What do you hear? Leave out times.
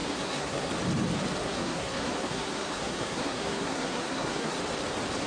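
Steady rain with several low rolls of thunder.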